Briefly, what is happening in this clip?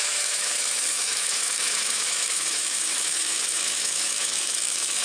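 Angle grinder running steadily, its abrasive disc grinding rust and surface pitting off a steel axe head.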